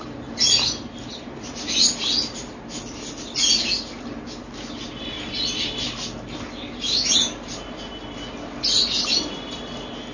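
Close-miked eating sounds: wet chewing and fingers squishing rice with potato-poppy-seed posto on the plates, coming in short crackly bursts every second or two over a low steady hum.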